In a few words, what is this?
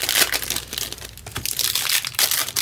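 card pack wrapper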